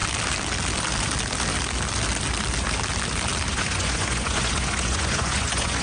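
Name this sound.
running water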